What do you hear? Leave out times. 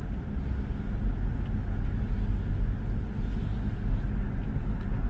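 Car engine running at low speed with tyre and road noise, heard from inside the cabin as a steady low rumble.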